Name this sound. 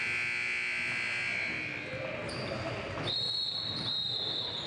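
buzzer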